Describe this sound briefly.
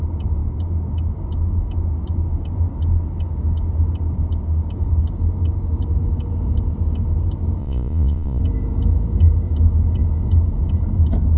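Car cabin noise while driving: a steady low rumble from the engine and tyres on the road.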